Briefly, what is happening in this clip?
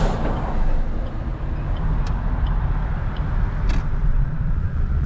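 Steady low rumble of engine and road noise inside a moving car's cabin.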